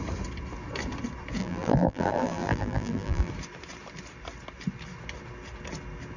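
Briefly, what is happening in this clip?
Scattered small clicks and knocks of wrenches and fittings being handled while drain plugs are refitted on a marine engine.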